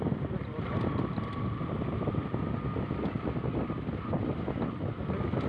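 Motorcycle engine running under way on a rough road, with wind buffeting the microphone. A faint steady high whine sits over it from about half a second in until near the end.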